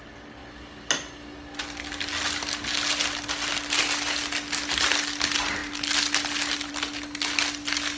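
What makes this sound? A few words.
paper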